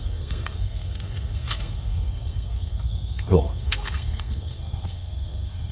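Crickets chirping steadily, a high-pitched pulsing trill, over a low rumble.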